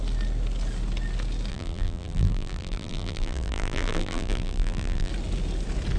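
Bicycle tyres crackling and crunching over icy, snow-crusted pavement, over a steady low rumble of riding noise, with one short thump about two and a half seconds in.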